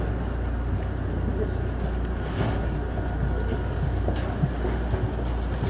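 Steady low hum and rumble inside a Metra Rock Island commuter train car, with a few faint clicks.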